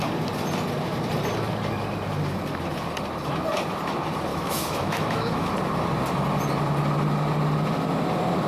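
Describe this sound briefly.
Cummins ISC inline-six diesel of a Blue Bird CS transit bus running, heard from inside the passenger cabin, with a steady low drone and short clicks and rattles from the interior.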